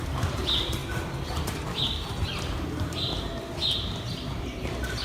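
Horse cantering on soft arena footing, its hoofbeats thudding, while a small bird chirps short high notes about once a second.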